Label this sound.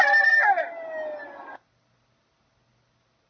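siren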